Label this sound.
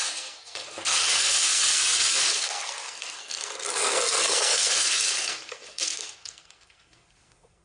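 marbles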